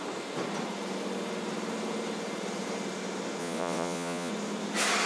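Electric commuter train standing at the platform: a steady hum from its onboard equipment, two sharp clicks a little after three and a half seconds in, and a short hiss of released air near the end.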